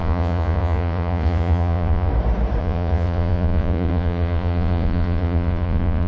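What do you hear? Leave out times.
Freight train passing.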